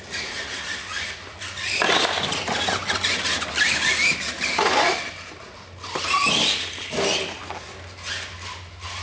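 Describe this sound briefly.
R/C monster truck driving in bursts, its motors and gears whining up and down as the throttle is worked, in repeated loud surges. A steady low hum runs underneath.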